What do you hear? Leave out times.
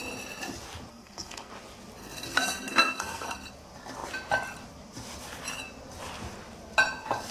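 Hand mixing dry millet flour and chopped vegetables in a stainless steel bowl: a soft rubbing rustle broken by repeated metallic clinks, several of them ringing briefly, as the hand knocks against the bowl.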